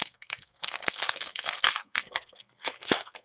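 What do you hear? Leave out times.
A few light taps as cards are set down.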